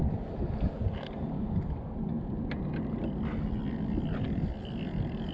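Wind buffeting the microphone: a low, rough rumble throughout, with a few light clicks and knocks from fishing gear being handled.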